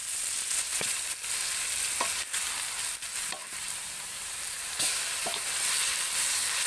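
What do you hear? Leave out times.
Whole fish frying in oil in a metal wok, sizzling steadily, with a metal ladle clicking and scraping against the wok now and then.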